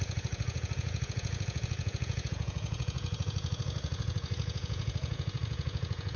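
An engine running steadily at idle, heard as a fast, even low throb.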